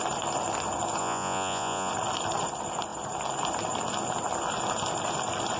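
Thick chana dal and jaggery filling simmering in a steel pan on a gas flame, a steady bubbling hiss with scattered small pops.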